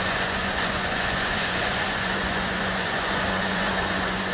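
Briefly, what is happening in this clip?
Wind rushing over the microphone, with tyre and engine noise from a motorcycle cruising at speed.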